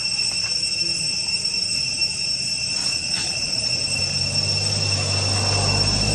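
A low engine hum builds up from about halfway through, under a steady high-pitched drone.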